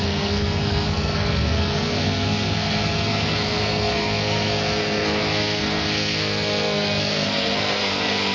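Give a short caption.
Chevrolet pulling truck's big-block V8 running hard at high, steady revs under load as it drags a weight sled.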